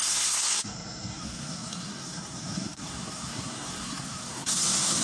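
Battered catfish frying in about half an inch of hot avocado oil in a frying pan, with a steady sizzle. The sizzle drops away abruptly a little over half a second in to a much quieter stretch, then comes back loud near the end.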